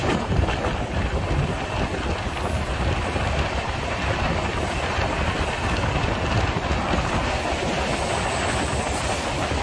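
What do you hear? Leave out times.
Indian Railways passenger train running along the track, heard from the open doorway.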